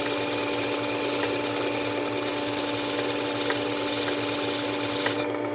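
Work Sharp power sharpener's motor running steadily with the back of a plane iron held flat on its spinning 220-grit abrasive disc, a steady high grinding hiss over the motor hum. About five seconds in the hiss cuts off as the iron is lifted from the disc, leaving only the motor hum.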